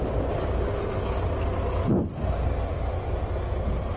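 Freightliner semi-truck's diesel engine idling just after being started, a steady low rumble with one brief louder sound about two seconds in.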